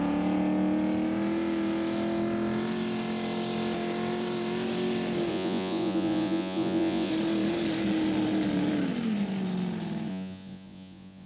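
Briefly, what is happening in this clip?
Small modified pulling tractor's engine running hard under load as it drags the weight sled.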